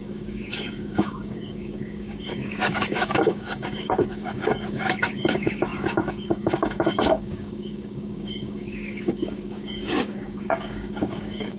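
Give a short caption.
Knocks and clunks of an electric water-pump motor being handled and set onto a wooden frame's seat board.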